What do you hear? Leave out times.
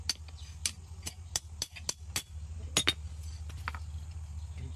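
Blacksmith's hand hammer striking a golok (single-edged machete) blade on an anvil while forging it. The sharp blows come irregularly, often in quick runs of several with short pauses between, over a steady low hum.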